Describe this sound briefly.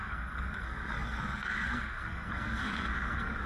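Ice hockey rink sound: skates scraping across the ice with a few sharp clacks of sticks and puck.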